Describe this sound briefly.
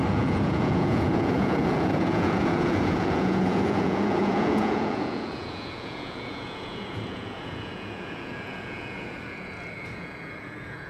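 A tram pulls out of an underground station.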